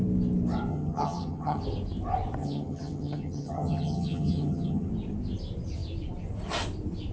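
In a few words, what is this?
animal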